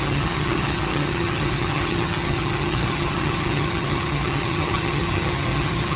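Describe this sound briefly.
Honda Dream underbone motorcycle's single-cylinder four-stroke engine running steadily while riding along at an even pace, with a steady hiss of wind and road noise over it.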